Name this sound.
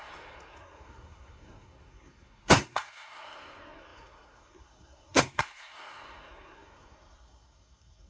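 rifle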